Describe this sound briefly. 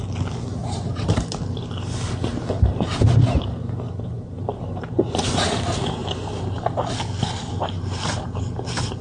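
Chewing and mouth sounds of a person eating a large burger, with scattered sharp clicks and brief rustling of the paper wrapper as it is handled, over a steady low hum.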